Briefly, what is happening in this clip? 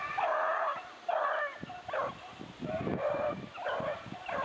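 A pack of rabbit hounds baying as they run a rabbit's track: a continuous stream of overlapping barks and yelps from several dogs at once.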